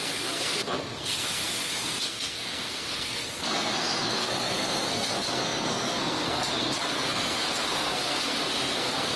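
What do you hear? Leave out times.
Compressed-air spray gun hissing steadily as non-stick coating is sprayed onto aluminium frying pans; the hiss shifts in tone abruptly at a few points.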